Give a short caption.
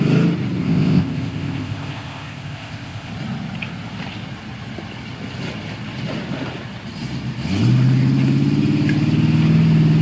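Rock buggy engine revving hard in repeated bursts, the pitch climbing and dropping again and again as the buggy crawls up a rocky creek bed.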